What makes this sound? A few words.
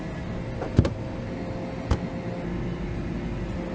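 cake tins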